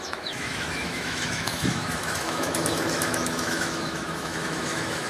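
Domestic pigeons cooing, low and steady, with a single knock about one and a half seconds in.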